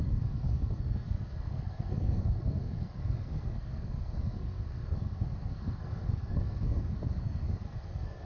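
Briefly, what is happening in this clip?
Excavator's diesel engine running steadily close by, with wind buffeting the microphone.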